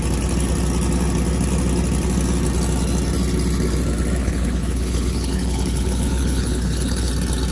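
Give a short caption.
Cammed Ford F-150 SVT Lightning's supercharged 5.4-litre V8 idling steadily through its side-exit dual exhaust.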